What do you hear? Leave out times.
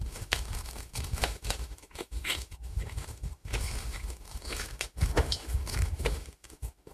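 Bicycle tyres crunching over a gravel path, with dense crackling clicks and an uneven low rumble throughout.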